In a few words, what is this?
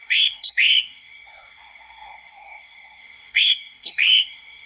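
bulbul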